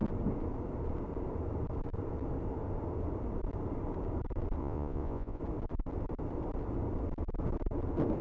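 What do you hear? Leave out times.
Continuous loud running noise of a moving passenger train, heard at an open carriage window: wheels running on the rails and rushing air, with a few brief knocks.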